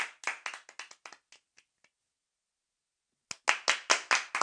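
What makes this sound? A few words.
clapping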